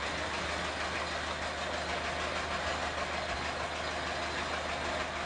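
Sawmill band saw running steadily, a low hum under an even hiss.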